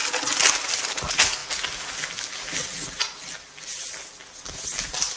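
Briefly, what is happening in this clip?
Paper leaflets rustling and crinkling with uneven crackles as a wad of junk mail is pulled out of a mailbox and leafed through.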